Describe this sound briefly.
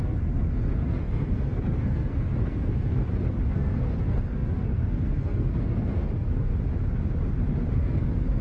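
Steady low rumble of wind on the microphone and road noise from travelling along a wet road.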